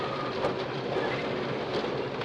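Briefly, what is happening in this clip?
Subaru Impreza rally car's flat-four engine running hard at speed on a gravel stage, heard from inside the cabin, under a steady loud rush of tyre and gravel noise with rattling.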